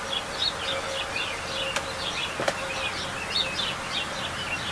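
Small birds chirping in quick, irregular bursts, over a faint steady hum, with two brief clicks around the middle.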